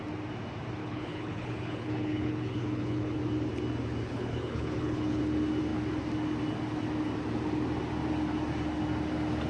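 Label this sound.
machine hum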